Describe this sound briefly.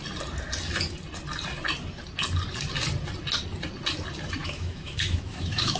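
Close-miked eating sounds of a person eating with her fingers: wet chewing, lip smacks and mouth clicks scattered throughout. There are a couple of low thumps.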